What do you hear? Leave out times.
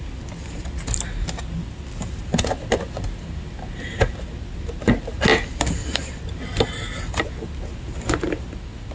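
Scattered light clicks and small knocks of hands handling a dirt bike's fuel petcock and fuel line at the carburetor.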